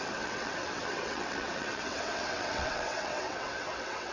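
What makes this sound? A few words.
hair dryer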